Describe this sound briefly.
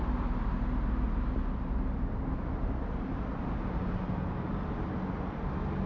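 Road traffic on a wide multi-lane city street.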